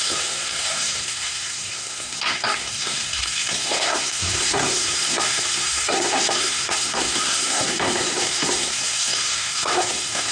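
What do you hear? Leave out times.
Chopped garlic and onion sizzling in hot oil in a wok.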